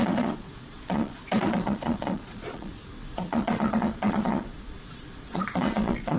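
Hands patting and pressing wet minced chicken on a plate in four short bursts, with the plate rubbing and knocking on the countertop.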